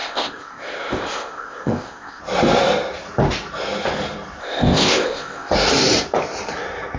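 A man breathing hard after a heavy barbell back-squat set: a run of loud, uneven breaths about one a second, the strongest about four and a half and five and a half seconds in.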